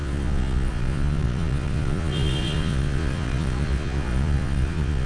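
City street traffic noise: a steady low rumble of passing vehicles. About two seconds in, a short high-pitched beep cuts in briefly.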